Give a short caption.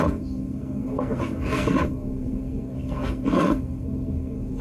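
Kitchen knife slicing boiled okra on a plastic cutting board: irregular sharp knocks of the blade on the board, some with a short scraping rasp, over a faint steady low hum.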